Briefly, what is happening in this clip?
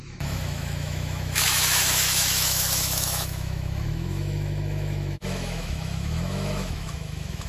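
A car engine runs with a low, steady rumble as the tyre rolls slowly over objects.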